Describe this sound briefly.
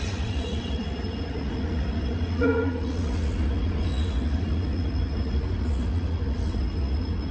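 A passenger train of LHB coaches passing at speed.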